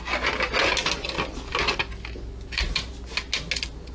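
Irregular clicks and clinks as plastic motorcycle fairing pieces are handled, a metal chain-link bracelet knocking against them, with some rustling of plastic wrapping.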